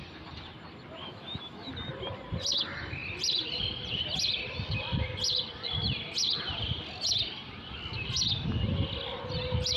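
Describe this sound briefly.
A small bird chirping over and over.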